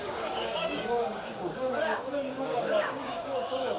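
Spectators chattering, several voices talking over one another.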